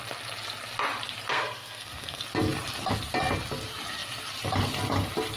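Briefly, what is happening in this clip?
Pork, onion, garlic and tomato sizzling steadily in a metal pot as cubes of squash are tipped in and stirred with a wooden spatula.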